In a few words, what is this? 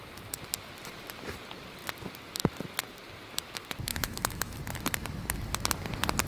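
campfire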